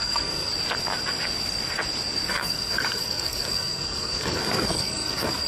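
Footsteps on grass over a steady, high-pitched insect drone, with a brief rustle near the end.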